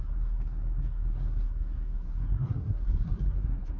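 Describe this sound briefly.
Toyota Land Cruiser 70's 4.5-litre V8 turbo diesel running with a steady low rumble, heard from inside the cab as the pickup is driven slowly through a turn.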